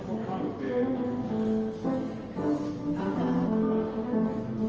Newport, Isle of Wight, UK - cafe noise with piano
arts centre cafe, piano playing, conversation and crockery
28 November, 17:35